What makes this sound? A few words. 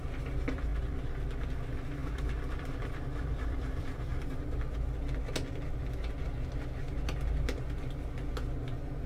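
shaving brush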